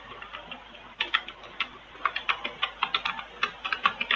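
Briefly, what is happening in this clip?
Typing on a computer keyboard.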